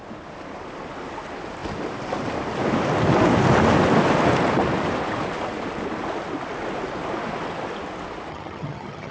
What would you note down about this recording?
sound of the waves, Zoom H2n MS+XY